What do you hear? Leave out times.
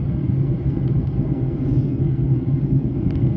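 Steady cabin noise inside a Boeing 737-800 on descent, heard from a window seat: the engines and the airflow past the fuselage make an even rumble with a low steady hum under it.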